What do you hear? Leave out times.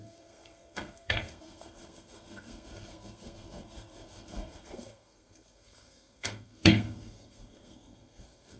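Wooden rolling pin rolling out a thin round of dough on a silicone mat: soft rubbing strokes broken by several irregular sharp wooden knocks as the pin is set down and picked up.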